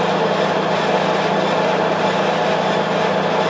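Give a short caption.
A 3D subsurface crystal laser engraving machine running.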